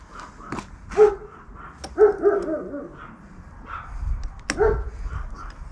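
A dog barking in short yips, about five or six times, with a quick run of barks a little over two seconds in.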